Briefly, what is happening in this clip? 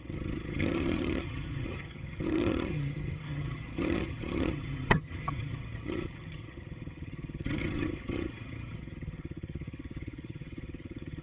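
Dirt bike engine revving up and easing off again and again on rough singletrack, with steady rattling and scraping from the bike over rocky ground.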